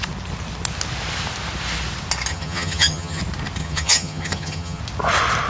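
Small wood fire in a wood gasifier stove crackling faintly: a few sparse sharp clicks, with a short soft rustle about five and a half seconds in.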